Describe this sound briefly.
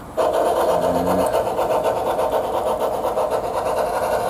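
Bachmann Climax G-scale model locomotive's Soundtraxx Tsunami sound decoder playing a rapid, rasping steam chuff as the loco moves off.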